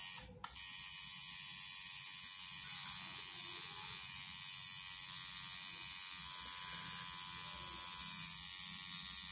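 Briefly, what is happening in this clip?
Coil tattoo machine buzzing steadily as it needles ink into the skin.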